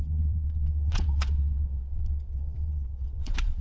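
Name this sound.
ladder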